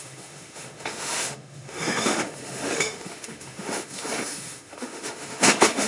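A cardboard carton being handled and pulled up off a packed dish antenna: irregular scraping and rustling of cardboard with a few knocks, and a louder burst of scraping and knocking about five and a half seconds in.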